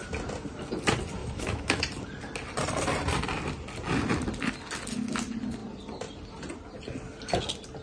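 Scattered small clicks and rustles of baked whole fish being pulled apart by hand and with a knife on a foil-lined metal baking tray.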